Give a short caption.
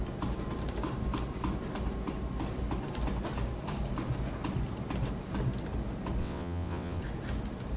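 Irregular clicking of a computer mouse and keyboard, over a steady low hum.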